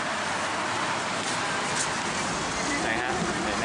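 Steady road traffic noise from a busy city street, a constant wash of passing vehicles.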